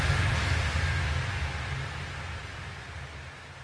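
Electro house breakdown: a wash of white noise over a low bass rumble, with no beat, fading away steadily like the tail of a crash or impact effect.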